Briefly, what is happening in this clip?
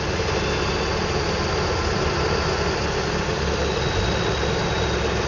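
Bobcat skid-steer loader's turbocharged engine running steadily, its low hum shifting a couple of times.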